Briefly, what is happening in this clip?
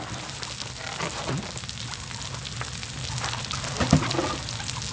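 Food sizzling and frying on a grill: a steady sizzle with fine crackles.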